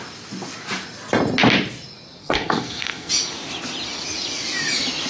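A sharp knock about two and a half seconds in, then small birds chirping faintly.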